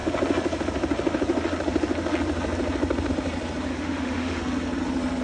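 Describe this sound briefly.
Medical helicopter's two-bladed rotor and turbine as it lifts off and climbs away.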